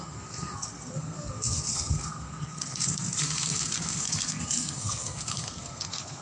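Crackly rustling of leaves and plant stems in short bursts, starting about two seconds in and busiest in the middle, then thinning out, over a faint steady high tone.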